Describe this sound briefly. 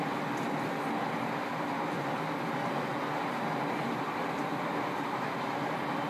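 JR Kyushu 815 series electric train running along the line, heard from inside its cab: a steady noise of wheels on rail and the running gear.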